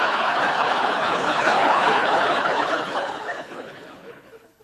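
Studio audience laughing at a punchline, loud at first and dying away over the last couple of seconds.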